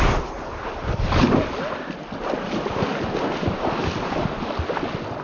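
Shallow river water splashing and swirling around a wading angler's legs, with wind rumbling on the microphone.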